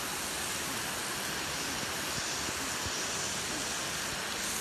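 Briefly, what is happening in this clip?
Steady rain falling, an even hiss with scattered single drops heard among it.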